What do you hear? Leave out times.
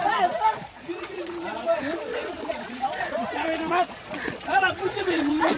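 Several people talking and calling out over one another.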